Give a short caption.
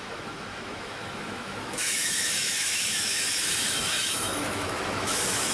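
A Class 70 diesel locomotive approaches and passes close by, growing steadily louder.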